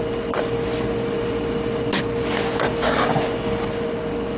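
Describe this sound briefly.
Three sharp clicks and taps of plastic makeup items being handled (a compact mirror and an eyeliner pen).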